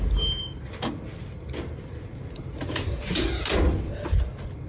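Rustling and light knocks as things are handled at a kitchen counter, with the loudest rustle about three and a half seconds in, likely a plastic bag being crumpled. A dull bump near the start.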